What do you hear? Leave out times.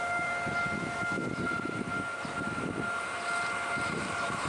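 Taiwan Railways E1000-series Tze-Chiang express passenger cars passing close by: wheels clattering over the rail joints.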